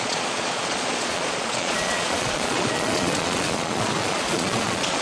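Heavy rain falling steadily, an even hiss of rain on the platform and station roof.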